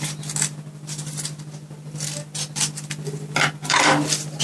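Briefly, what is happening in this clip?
Scissors snipping paper into strips, in short crisp cuts, with paper strips rustling as they are handled.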